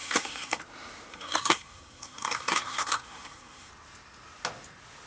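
Fishing lures with metal hooks clinking against each other and a plastic tackle box as it is rummaged through by hand: irregular light clicks and jingles.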